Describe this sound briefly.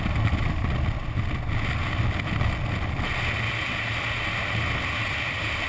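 Nissan 370Z's V6 running at speed on a soaked track, with the hiss of its tyres throwing up water spray and wind buffeting a microphone mounted on the outside of the car.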